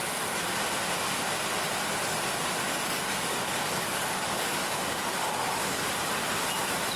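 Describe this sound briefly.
Stream water rushing and tumbling over rocks in a small cascade, a steady even hiss.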